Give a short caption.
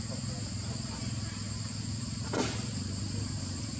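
Steady high-pitched insect chorus holding two pitches throughout, over a low hum.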